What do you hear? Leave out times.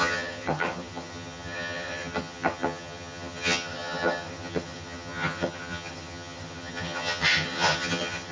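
Scattered clicks, knocks and rustles of a hard plastic headlight mount and a cord being handled on a workbench, over a faint steady hum.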